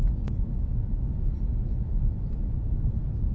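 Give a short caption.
Steady low rumble of an airliner's engines and airflow, heard from inside the passenger cabin during the descent to land.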